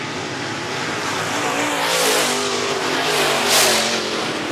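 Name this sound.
race car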